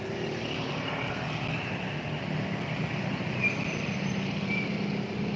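Street traffic: steady road noise with a vehicle engine humming, the hum growing stronger about halfway through.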